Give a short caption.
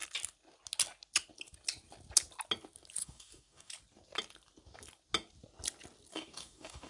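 Close-miked eating sounds: irregular wet chewing, crunching and lip-smacking clicks of people eating shrimp and chicken wings.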